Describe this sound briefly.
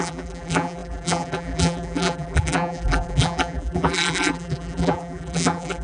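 Irregular clinks and knocks of kitchen utensils, dishes and containers being handled during food preparation, over a steady low hum.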